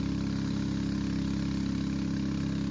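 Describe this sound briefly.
Small engine of a wooden river torpedo boat running at a steady pitch, heard from aboard.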